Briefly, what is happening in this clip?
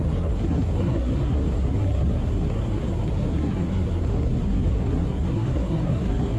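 Steady, loud cabin noise inside an Airbus A319-100 climbing after takeoff: a deep, even rumble of the jet engines and airflow, with a faint high steady whine above it.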